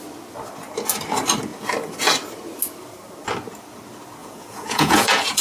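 Small plastic clicks and rustles of SATA data and power cable connectors being pulled off a desktop PC motherboard and the cables being moved aside, scattered through the first half and bunched more densely near the end.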